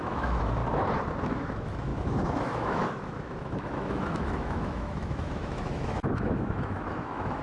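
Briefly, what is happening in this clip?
Road traffic passing on a busy city street, heard from a moving bicycle.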